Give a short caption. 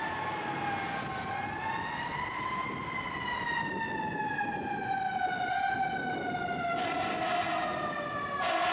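Fire engine siren wailing, its pitch drifting slowly down and back up.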